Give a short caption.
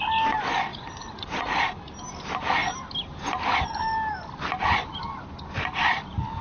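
Birds calling.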